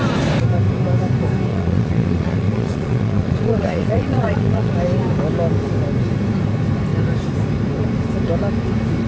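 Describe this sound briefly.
Airliner cabin noise as the plane taxis: a steady, loud low rumble of engines and cabin air, with faint voices now and then underneath.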